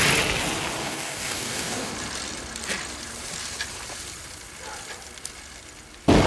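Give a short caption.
A bicycle rolling over dry fallen leaves on a street, with crackling and rustling.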